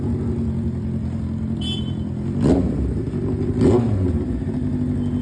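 Kawasaki Z800's inline-four engine idling, blipped twice, about two and a half and three and a half seconds in, each rev rising and falling sharply in pitch.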